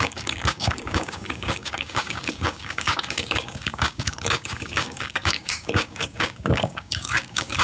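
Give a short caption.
Close-miked chewing and biting of raw large-eyed herring slices and spicy herring salad with vegetables, a dense run of quick, crisp clicks and crunches.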